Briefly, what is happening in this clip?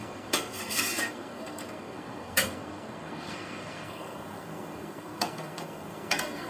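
Metal utensils clinking and scraping against a nonstick dosa tawa.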